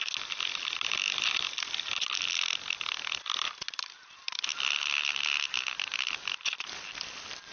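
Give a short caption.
Hand sanding hardwood with sandpaper.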